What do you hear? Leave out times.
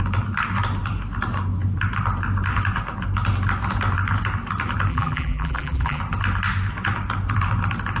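Fast, continuous typing on a mechanical keyboard with lubed Gateron 35 g linear switches, XDA-profile PBT keycaps and a stacked acrylic case: dense, even key clacks.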